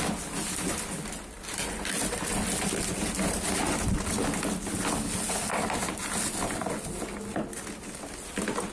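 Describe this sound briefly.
A square insulated delivery backpack being handled and opened: its fabric and foil-lined walls rustle and crinkle, with many irregular small knocks and clicks as the panels and straps move.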